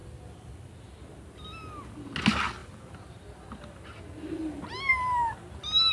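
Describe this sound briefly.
Kittens meowing: four high-pitched calls that rise and fall, the last two longer and louder.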